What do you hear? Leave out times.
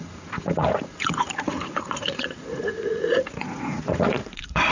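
Close-miked mouth sounds of drinking a dark soft drink through a straw from a glass jar: scattered sips and swallows with small wet clicks.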